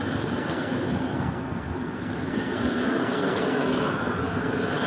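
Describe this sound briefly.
Intercity passenger train hauled by an EP07 electric locomotive rolling into the station. There is a steady noise of wheels on the rails with a low hum.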